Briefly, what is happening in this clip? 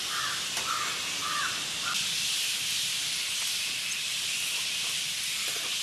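Puri deep-frying in hot oil in an iron kadai.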